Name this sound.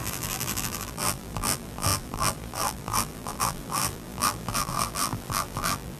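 pencil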